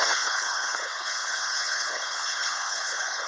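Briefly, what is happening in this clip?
Boeing 737-800's CFM56 jet engines at taxi power, a steady hiss without a deep rumble.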